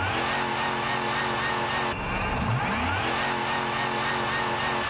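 Car engine revved by hand at the throttle linkage. The revs climb quickly twice, about three seconds apart, and are held high and steady in between.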